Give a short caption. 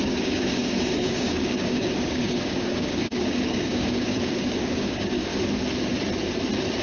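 Shallow cave stream running steadily over the rock floor.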